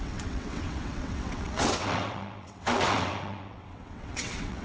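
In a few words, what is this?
rifle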